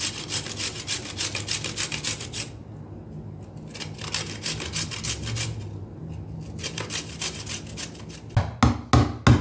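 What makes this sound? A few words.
scraping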